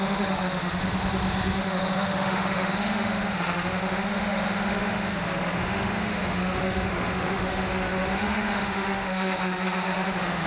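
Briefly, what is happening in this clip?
Walkera QR X350 Pro quadcopter's brushless motors and propellers humming steadily in flight, heard close up from the camera on the drone.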